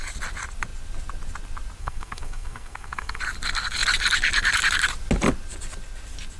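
American-made SKF clutch throwout bearing, the one with play in it, spun by hand: a gritty rasping whir with rapid clicking, loudest just past halfway. This is the noise of a bearing with play, the "loud one" of the two. About three-quarters through there is a single sharp knock as it is set down on the bench.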